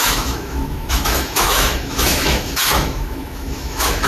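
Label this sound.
footsteps on mats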